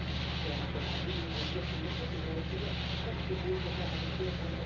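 Hand sanding of a wooden cupboard door panel: sandpaper rubbing across the board in quick back-and-forth strokes, a hiss that swells with each stroke. A steady low hum runs underneath.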